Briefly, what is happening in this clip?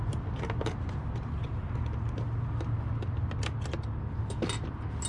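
Heavy tow truck's engine idling with a steady low rumble, under repeated sharp metallic clinks and jingles as chains, hooks and a tow light bar are handled and stowed on the wrecker.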